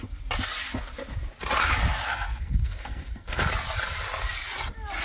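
Gloved hand scraping and rubbing wet cement mortar onto the base of a concrete-block wall, in a series of rough strokes about a second long with short pauses between them.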